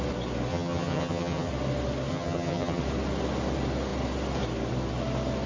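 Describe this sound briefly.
A steady low drone: an even hiss over a deep hum, with a few faint held tones drifting in and out.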